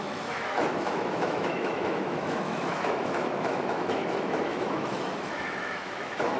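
Hydraulic uncoiler running with a steel coil on its mandrel: a loud, steady metallic rattle and clatter.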